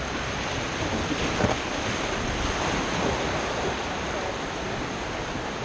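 Whitewater river current rushing and splashing around an inflatable raft, a steady even rush of water, with wind buffeting the camera microphone.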